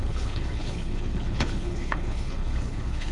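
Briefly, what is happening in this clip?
Fishing boat's engine running with a steady low drone, water splashing at the hull, and a few sharp knocks.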